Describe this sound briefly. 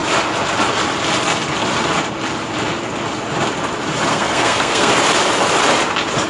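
Plastic trash compactor bag lining a backpack rustling and crinkling steadily as hands rummage inside it and pull at it.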